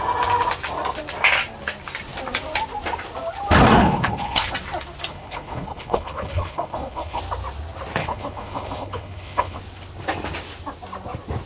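A flock of hens clucking and calling, with small rustling clicks throughout and one loud thump about three seconds in.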